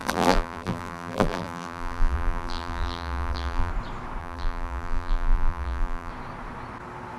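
Two short rustling knocks as camping gear is pushed onto the shelves of a storage shed, then small birds chirping a dozen or so times, fainter, with a low rumble under them that dies away near the end.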